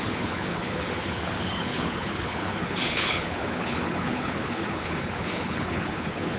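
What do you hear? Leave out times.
Steady din of a welding and fabrication shop floor, with machinery and ventilation running. Sharp metal clanks and clicks sound over it.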